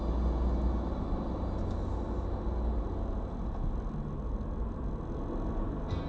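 Toyota 86's flat-four engine and tyres running steadily, heard from inside the cabin as a low, even rumble.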